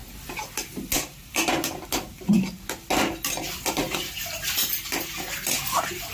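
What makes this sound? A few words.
spatula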